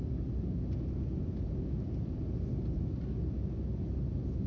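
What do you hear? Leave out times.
Boeing 757-200 jet engines and airflow heard from inside the passenger cabin: a steady, loud low rumble with a constant drone running through it.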